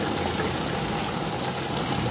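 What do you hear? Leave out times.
Rain falling steadily: an even hiss with scattered sharp drop ticks.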